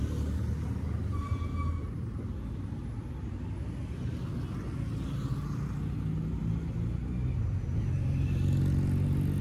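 Kawasaki D-Tracker 250 single-cylinder engine idling at a stop with traffic running around it; near the end the engine note grows louder and rises slightly as the bike moves off.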